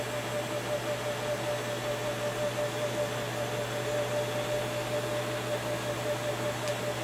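Steady background hum and hiss, with a low drone and a thin, steady higher tone above it. No distinct events.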